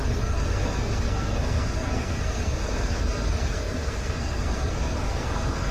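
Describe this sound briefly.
Car cabin noise: a steady low rumble of engine and road heard from inside a car.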